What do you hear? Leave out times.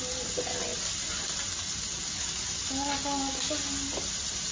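Sliced vegetables (cabbage, onion, carrots, mushrooms) frying in oil in a nonstick skillet, a steady sizzle.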